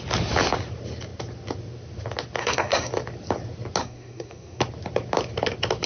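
Sharp plastic clicks and snaps of a disc being pried off the centre hub of a plastic Blu-ray case, many in quick succession through the second half, after a brief rustle near the start.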